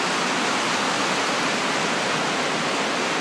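Heavy rain pouring down, a loud, steady, even hiss.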